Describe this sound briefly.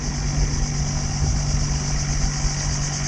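A boat engine running steadily with an even low hum, over a constant high-pitched insect drone.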